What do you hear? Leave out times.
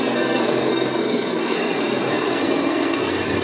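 Jackhammer breaking up the road in street road work.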